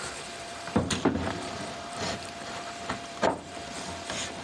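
Knocks and taps of a piece of laminate countertop with a particleboard core being lowered into a narrow gap and set down on its supports. A quick cluster of knocks comes about a second in, and the loudest single knock about three and a half seconds in.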